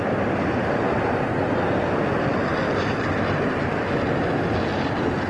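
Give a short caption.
Fire truck engine running steadily under load to drive the pump feeding an aerial ladder's water stream: a constant loud rush.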